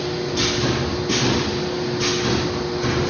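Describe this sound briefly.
A steady machine hum with two even tones.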